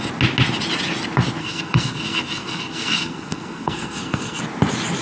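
Chalk writing on a chalkboard: faint scratching, with about six sharp taps as the chalk strikes the board.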